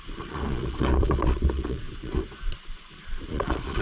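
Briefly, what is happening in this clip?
Wind buffeting the microphone.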